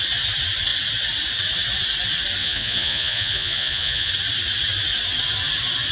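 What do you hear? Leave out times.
Steady chorus of insects, a continuous shrill high-pitched drone with no breaks.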